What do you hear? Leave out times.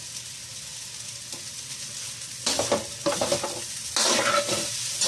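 Metal utensil scraping and clacking irregularly against an aluminium wok as rice is stir-fried, over a steady sizzle of frying.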